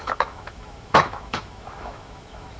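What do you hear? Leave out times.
SSG24 spring-powered bolt-action airsoft sniper rifle being cycled and fired over and over.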